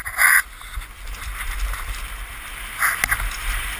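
Downhill mountain bike rolling onto a dirt trail, with tyre rumble and wind on the helmet camera's microphone building as it gathers speed. There is a short loud burst about half a second in, and a single sharp knock from the bike about three seconds in.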